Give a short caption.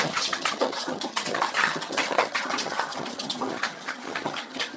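Corgi puppies' claws clicking and scrabbling on a hardwood floor as they run and wrestle: a rapid, irregular patter of sharp taps.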